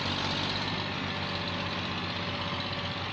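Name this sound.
tractor engine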